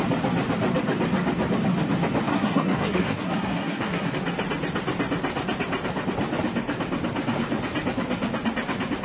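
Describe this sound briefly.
LMS Stanier Class 5 4-6-0 steam locomotive No. 5305 running.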